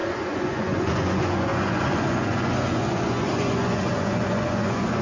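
A vehicle engine running steadily with a low, even hum under a wash of noise, a little louder from about half a second in.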